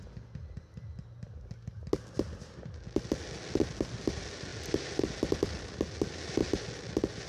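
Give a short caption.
Fireworks display: a long, rapid string of sharp bangs from bursting shells over a steady hiss.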